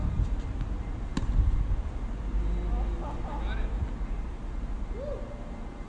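A tennis ball struck once by a racket about one and a half seconds in, a single sharp knock, over a steady low rumble.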